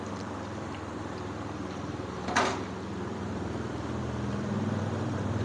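Flour-coated chicken pieces deep-frying in a wok of hot oil, a steady sizzling and bubbling. A sharp, brief burst about two and a half seconds in is the loudest sound, and a low hum swells and fades in the second half.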